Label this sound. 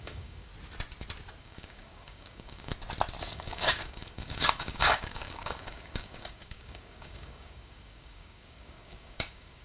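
card pack wrapper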